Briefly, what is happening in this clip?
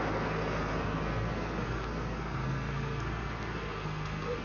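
Truck engine running with a steady low hum, slowly fading over the whole stretch.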